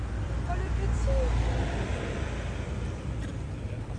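A motor vehicle passing: a low rumble with tyre hiss that swells to a peak about one and a half seconds in and then fades. A few short, high squeaky calls sound over it early on.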